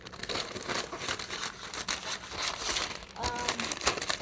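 Parchment paper crinkling and rustling as it is cut with scissors and handled, a dense run of quick crackles throughout.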